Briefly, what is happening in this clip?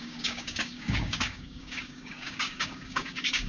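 Water dripping and pattering irregularly onto a wet plastic groundsheet in a flooded tent, a scatter of short sharp drips. Two dull thumps break in.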